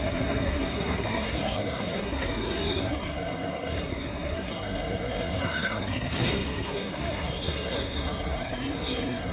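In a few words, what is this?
train wheels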